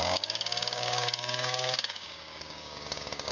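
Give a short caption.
Two-stroke petrol jack hammer catching on its pull cord and idling.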